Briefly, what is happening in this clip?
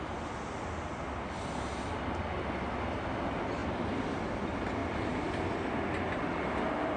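A GWR Class 43 HST running past at low speed, its diesel power cars and wheels making a steady loud noise.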